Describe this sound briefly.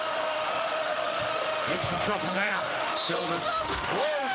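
Steady arena crowd noise during live basketball play.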